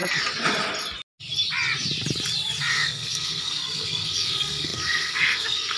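Birds chirping in quick, repeated falling notes, with three harsher calls among them. The sound drops out completely for a moment just after a second in.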